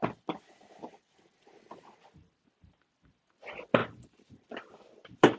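Cardboard hobby boxes being handled and set down while a marker writes on them: a scattering of light knocks and scuffs, loudest right at the start and again about three and a half and five seconds in.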